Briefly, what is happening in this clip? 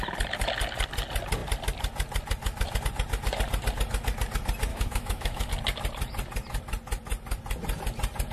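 Tractor engine chugging at a fast, steady beat, the engine sound going with the toy John Deere tractor as it drives along.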